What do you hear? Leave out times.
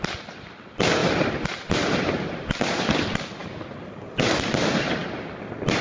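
Lesli Thunder Tales 36-shot salute cake firing shot after shot, each ending in a sharp bang with a long rolling echo.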